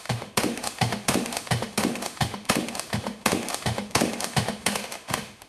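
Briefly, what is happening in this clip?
Nerf Zombie Strike Flipfury foam-dart blaster being primed and fired over and over.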